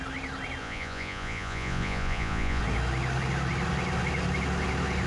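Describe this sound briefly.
Mini bulldozer's diesel engine running under load, its pitch shifting as it works.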